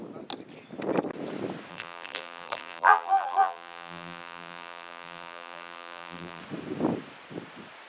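A dog gives one short, wavering whine about three seconds in, preceded by a few sharp clicks and brief voices. After it, a steady outdoor hiss.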